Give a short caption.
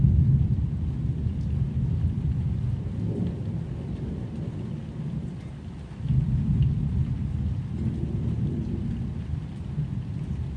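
Rain with low rolling thunder.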